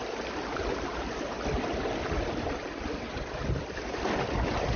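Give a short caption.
Small waves washing against the shore, rising and falling in slow swells, with wind rumbling on the microphone.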